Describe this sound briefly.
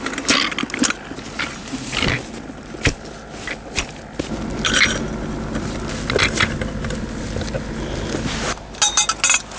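Metal gear being handled: irregular clinks, clatters and scrapes, in bunches with quieter gaps between them, as equipment is set out and assembled.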